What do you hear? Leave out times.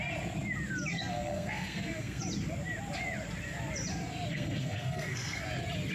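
Several birds chirping and calling.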